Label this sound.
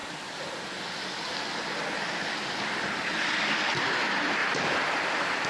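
ball kick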